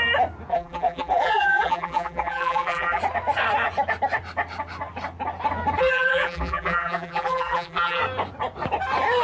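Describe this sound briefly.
Chickens clucking and a rooster crowing, with calls repeating over and over.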